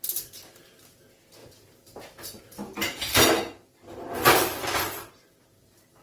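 Kitchen things being handled and cleared from a table: light knocks near the start, then two louder bursts of handling noise, about two and a half and about four seconds in.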